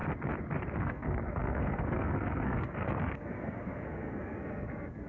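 Wind buffeting the microphone of a camera on a moving vehicle, over the rush of road and engine noise. The gusty flutter gives way to a steadier, softer rush about three seconds in.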